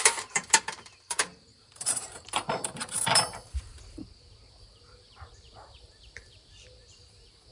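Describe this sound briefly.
Metal skewers clinking and scraping and aluminium foil crinkling in irregular bursts as foil-wrapped pieces of meat are pulled off the skewers. A faint steady high tone runs underneath.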